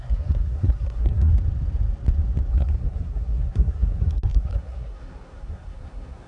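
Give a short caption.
Dump motor of a Daihatsu Hijet dump truck running steadily as the bed lowers.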